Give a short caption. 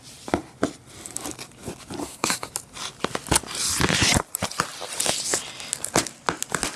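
Hands picking, scratching and tearing at the packing tape and flaps of a cardboard shipping box: irregular clicks, scrapes and short rasps.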